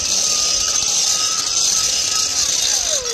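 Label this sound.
angle grinder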